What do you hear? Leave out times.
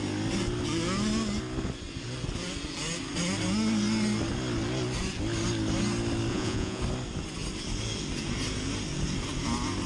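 Small dirt bike's engine revving hard under the rider, its pitch climbing and dropping again and again as the throttle opens and closes during racing.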